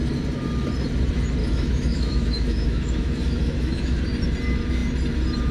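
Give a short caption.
Diesel engines of heavy earthmoving machinery (crawler bulldozers, a vibratory road roller, a dump truck) running steadily under load.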